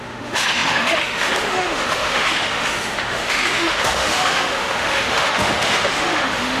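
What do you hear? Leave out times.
Ice hockey being played in an echoing indoor rink: skates scraping the ice, with sticks and puck knocking, under players' and spectators' shouts.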